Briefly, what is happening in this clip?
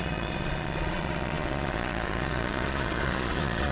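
Honda ADV150 scooter's single-cylinder engine running steadily at an even pitch.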